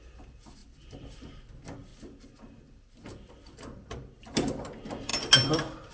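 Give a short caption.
Metal clicks and clinks of a gear puller and hand tools being worked on a boat's propeller shaft coupling flange, pulling it off the shaft.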